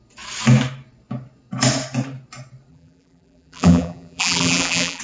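Cordless drill/driver backing out the screws of a garbage disposal's electrical cover plate, in three short runs, the longest about a second and a half, a little past the middle.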